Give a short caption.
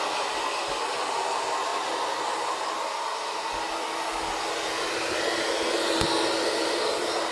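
A handheld hair dryer runs continuously with a steady rushing whine as it blow-dries a wet dog after a bath.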